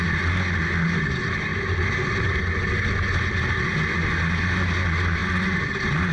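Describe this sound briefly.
Outlaw dirt kart engine at race pace, heard onboard: a loud, continuous run whose pitch rises and falls again and again as the throttle is worked around the oval.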